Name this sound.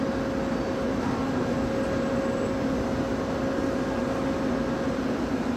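machinery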